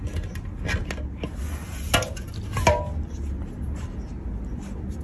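Aluminium soda cans tapping and clinking against each other as a cat paws at them: a handful of faint, light knocks scattered through, the clearest a couple of seconds in.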